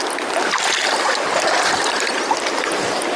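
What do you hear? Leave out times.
Running river water with scattered splashes and knocks as a landed brown trout is handled at the water's edge.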